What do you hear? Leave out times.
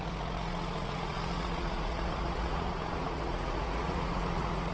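Ford 8630 Dual Power tractor's six-cylinder turbo diesel running steadily as the tractor is driven out of a shed.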